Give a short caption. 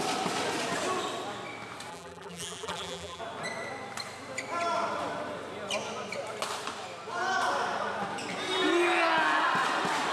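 Badminton rally: rackets striking the shuttlecock in several sharp smacks.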